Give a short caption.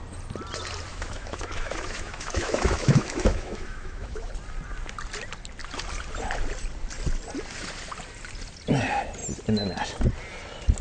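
A hooked trout splashing at the surface as it is played in and drawn into a landing net, with short pitched calls now and then.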